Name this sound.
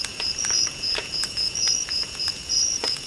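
cricket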